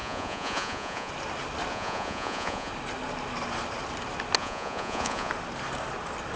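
Boat engine running steadily on the open water of a busy waterfront, with a constant wash of water and wind. A single sharp knock sounds about four seconds in.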